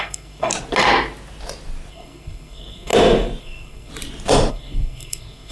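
A handful of short, sharp metallic clicks and taps at irregular intervals, the loudest a little past two and a half seconds in, from handling the soldering iron's heater and terminal block and putting a flat screwdriver to its small terminal screws.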